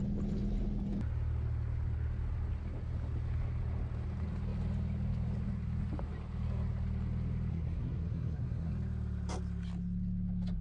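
Jeep Wrangler TJ engine running steadily while driving a rough off-road trail. A single sharp click comes about nine seconds in, and the engine note falls away near the end as the Jeep slows.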